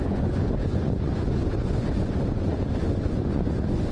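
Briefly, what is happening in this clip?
Steady wind and road noise of a vehicle driving at highway speed, with wind buffeting the microphone.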